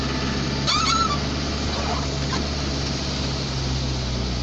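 Car engine running steadily, heard from inside the cabin, under an even hiss. A short, high, bending cry sounds about a second in.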